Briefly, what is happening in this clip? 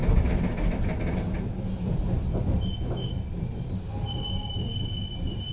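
Inside an electric train slowing to a stop at a station.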